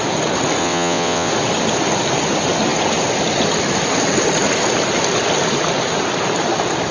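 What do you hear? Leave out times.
Fast spring-fed mountain stream rushing and splashing over rocks, a steady, unbroken noise of running water.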